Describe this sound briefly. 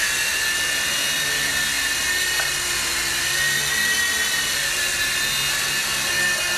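Electric motors and rotors of an SH6030 three-channel RC toy helicopter in flight, picked up by its onboard camera.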